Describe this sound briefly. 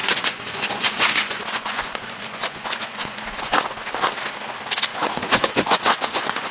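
Footsteps crunching on gravel and the clicking and clacking of a folding camp cot's metal frame being spread out and set up: an irregular string of sharp knocks and crunches.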